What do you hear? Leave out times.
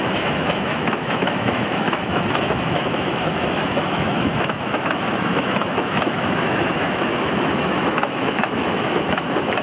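Narrow-gauge Ffestiniog Railway passenger carriages rolling steadily past at low speed, their wheels rumbling and clicking on the rails.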